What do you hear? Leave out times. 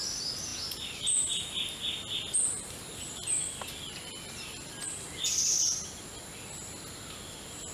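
Forest birds calling with repeated short high chirps and quick trills, over a steady high-pitched whine.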